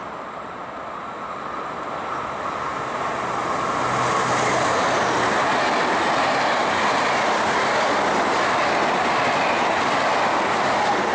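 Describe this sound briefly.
SBB Re 460 electric locomotive and its passenger coaches passing close by, the wheels running over the rails with a steady rhythmic clatter that peaks as the coaches go past.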